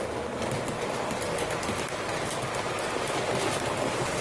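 Model railway train running on the track: a steady rolling rumble of the locomotive's motor and wheels, with light clicking over the rail joints and one sharper click a little after one and a half seconds in.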